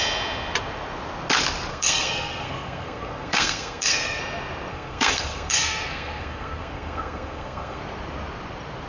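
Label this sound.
airsoft pistol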